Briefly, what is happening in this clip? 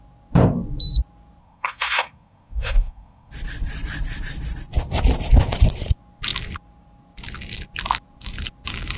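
Close-up sounds of cosmetics being crushed, scraped and mixed by hand: a string of short crunches, taps and scrapes in separate bursts.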